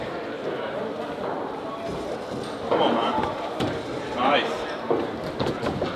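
Indistinct voices talking, with a few short knocks as a climber's hands and climbing shoes meet the plastic holds of a bouldering wall.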